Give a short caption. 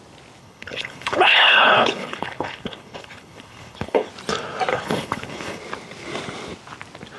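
Close-miked eating and drinking sounds.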